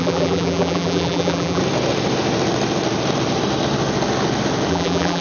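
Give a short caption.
Cabin noise of a Robinson R44 Clipper II helicopter in flight: its six-cylinder Lycoming piston engine and rotors running with a loud, steady drone and a constant low hum.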